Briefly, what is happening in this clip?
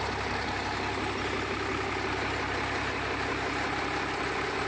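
Yamaha MD750 420-horsepower marine diesel engine running on a test stand.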